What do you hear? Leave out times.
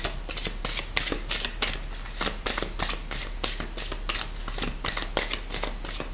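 A deck of oracle cards being shuffled by hand.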